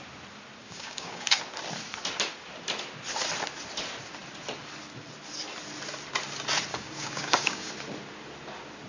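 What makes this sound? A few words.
plastic wrapping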